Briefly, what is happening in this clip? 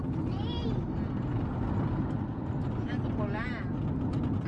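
Steady road and engine rumble inside a moving car's cabin, with voices rising over it now and then and a few short beeps.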